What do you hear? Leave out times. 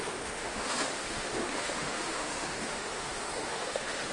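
Muddy river floodwater flowing across a field, a steady rush of moving water.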